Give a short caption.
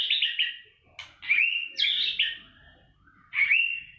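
Male white-rumped shama singing loudly in a cage.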